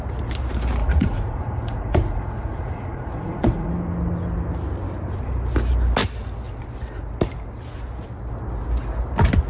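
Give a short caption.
A splitting axe chopping firewood.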